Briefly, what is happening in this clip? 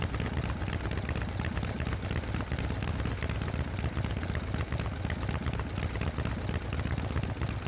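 Harley-Davidson Forty-Eight's air-cooled 1200 cc V-twin running steadily through aftermarket Vance & Hines exhaust pipes, a rapid, even train of exhaust pulses with no big change in revs.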